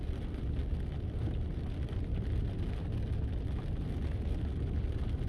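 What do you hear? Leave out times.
Steady road noise of a car driving at highway speed, heard from inside the cabin: a low rumble of engine and tyres under an even hiss of rain and wet pavement.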